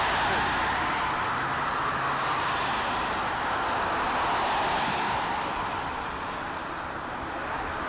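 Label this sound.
traffic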